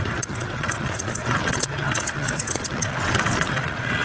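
Cabin noise inside a moving road vehicle: a steady low engine and road drone, with frequent short rattling clicks.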